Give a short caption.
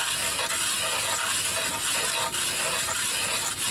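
Hand-crank ice auger's blades shaving through lake ice.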